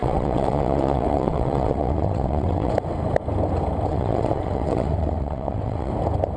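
Motorcycle engine running steadily as the bike rides along a dirt track, with a dense rumble of engine, tyres and wind. Two short knocks a little past two and a half seconds in.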